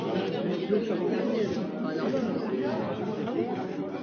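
Many people talking at once in a large hall: a steady babble of overlapping conversations with no single voice standing out.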